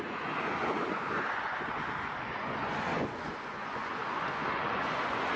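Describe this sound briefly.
Jet airliner's engines running.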